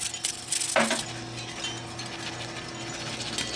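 Sandpaper rasping against a small toy bicycle wheel, then a single sharp clink about half a second in; after that, fainter rubbing from the sanding stick.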